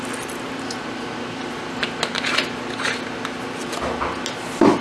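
Glass blender jar and its plastic lid being handled on the counter: scattered light clicks and rattles, then two sharp knocks near the end as the jar is set down. A steady low hum runs underneath.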